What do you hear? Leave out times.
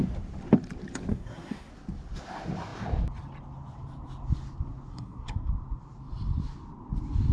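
Scattered clicks and light knocks of fishing tackle being handled in a small boat as a soft-plastic worm is rigged and the spinning rod cast.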